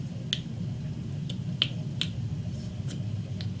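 Sharp, irregular clicks, about seven in four seconds, as a stick of chewing gum is handled at the lips close to the microphone, over a steady low hum.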